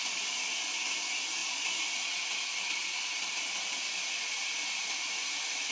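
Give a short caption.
Sawmill machinery running: a steady, hissing machine noise that changes character abruptly a few times.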